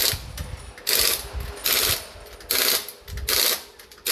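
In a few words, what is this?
impact wrench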